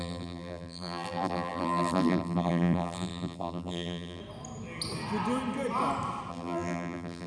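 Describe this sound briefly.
Basketball game sounds in a large, echoing gym: a ball bouncing on the hardwood floor amid shouting voices.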